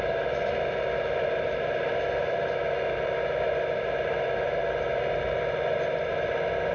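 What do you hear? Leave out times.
Hydraulic pump of an RC Liebherr A918 model excavator whining steadily while the machine lifts and moves a concrete wall element, its pitch and level holding constant throughout.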